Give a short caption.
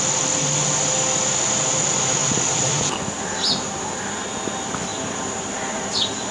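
Kitten meowing.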